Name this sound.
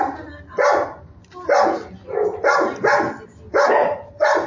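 dog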